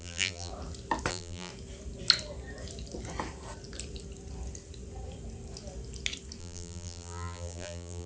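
Thick pine nut broth dripping and slopping as kalguksu noodles are lifted and stirred in a wooden bowl, with scattered light clicks and taps of wooden chopsticks and spoon, over a steady hum.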